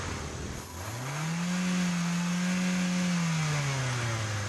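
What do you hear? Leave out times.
Toyota Avanza four-cylinder engine idling.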